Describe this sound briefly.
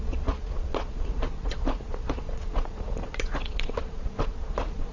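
Close-up biting and chewing of a frozen, hard-coated ice cream bar on a stick: the frozen shell cracks in a dense run of small crisp crunches and crackles throughout. A faint steady hum runs underneath.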